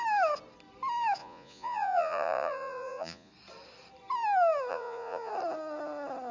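Pug puppy howling in four drawn-out cries, each falling in pitch, the last and longest sliding steadily down.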